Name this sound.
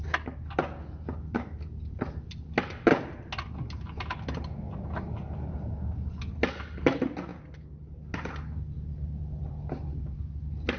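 ratchet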